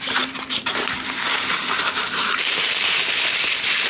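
A few sharp clicks of thin cardboard box flaps being folded open, then white tissue paper wrapping crinkling and rustling continuously as it is pulled out and unwrapped.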